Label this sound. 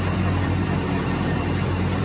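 lawn mower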